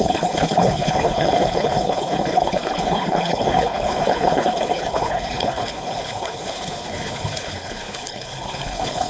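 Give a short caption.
Muffled underwater bubbling and gurgling from scuba divers' exhaled regulator bubbles, picked up by a camera in its underwater housing.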